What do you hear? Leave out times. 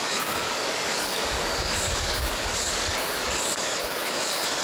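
Steady rush of a mountain river.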